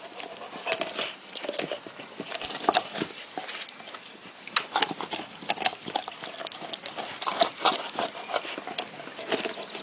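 Labrador retriever gnawing a large raw bone: its teeth scrape and grate on the bone with irregular sharp clicks and cracks.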